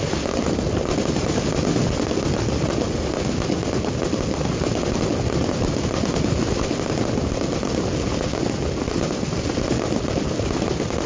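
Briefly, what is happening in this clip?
Fireworks display going off in a dense, unbroken barrage of bangs and crackle from bursting aerial shells and ground pieces.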